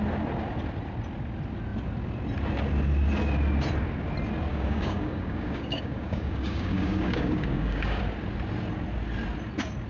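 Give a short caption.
Steady rumble of road traffic.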